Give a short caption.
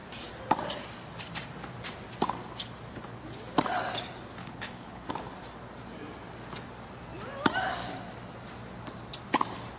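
Tennis rally on a hard court.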